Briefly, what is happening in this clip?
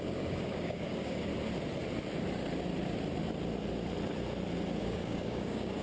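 Rental go-kart engine running loud and steady at racing speed, heard up close from on board the kart.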